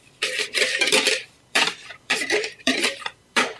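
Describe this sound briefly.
Orange plastic mixing bowl knocking and scraping against a stainless steel mixing bowl as shredded cabbage in batter is tipped out of it: a string of irregular short clatters and knocks.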